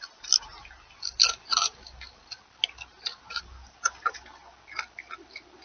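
A bird pecking at seed in a camera bird feeder, close to the microphone: irregular sharp clicks and taps, two or three a second, the loudest about one and a half seconds in.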